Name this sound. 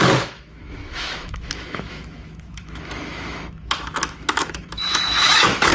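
impact driver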